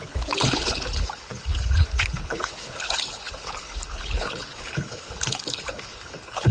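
Canoe being paddled: paddle strokes in the water with drips and splashes, and gusts of wind rumbling on the microphone every couple of seconds. Birds sing in the background, and a single low thump near the end is the loudest sound.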